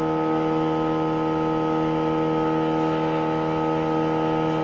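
Open-loop stepper motor driving the CNC mill's Y axis slowly at 10 inches per minute, giving a steady hum made of many overtones. It is the audible vibration that is common with stepper-driven axes and strong in this 10 to 20 inch per minute range.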